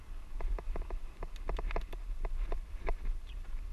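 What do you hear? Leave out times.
Wind rumbling on a moving helmet camera's microphone, with irregular clicks and rattles from a bicycle jolting over a rough dirt track.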